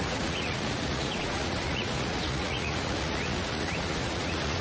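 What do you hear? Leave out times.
Waterfall pouring into a pool: a steady, even rush of falling water.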